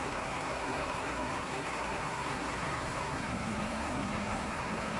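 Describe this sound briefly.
Newly installed Volvo Penta inboard boat engine running steadily with the boat underway, over the rush of water from the hull and wake.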